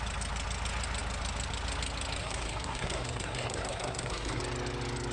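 Van's RV-7 light aircraft's piston engine and propeller running at low taxi power. About three and a half seconds in, a steadier humming drone sets in over the rumble.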